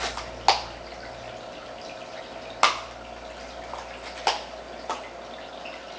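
Small plastic toy-figure pieces clicking and tapping as they are handled and fitted together: about half a dozen sharp, irregular clicks, the loudest about two and a half seconds in, over a faint steady hum.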